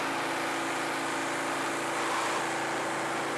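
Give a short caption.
Troy-Bilt pressure washer's small gas engine running steadily at a constant pitch, with the hiss of its spray wand blasting water onto a riding mower's engine.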